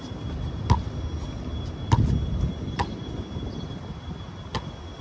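Basketball bouncing on a concrete court: four separate bounces at uneven spacing, the first two with a deeper thud. A faint steady high whine runs behind them.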